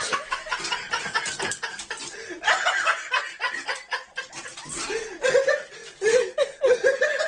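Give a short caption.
A person laughing and giggling in short repeated bursts, with scattered knocks and scrapes as a cat scrambles in a bathtub.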